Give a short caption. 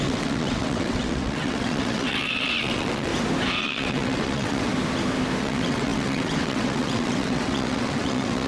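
Juvenile Australian magpie begging.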